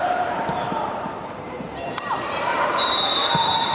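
Players and spectators shouting at an outdoor youth football match, with one sharp thud of a football being kicked about two seconds in. A thin high steady tone starts about three seconds in.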